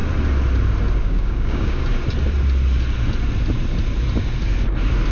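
A Mini Cooper on the move, heard from inside its cabin: steady, loud, low-pitched road and engine noise with a fainter hiss above it.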